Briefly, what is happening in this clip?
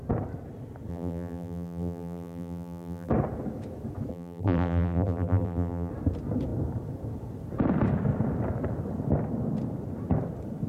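Aerial firework shells bursting.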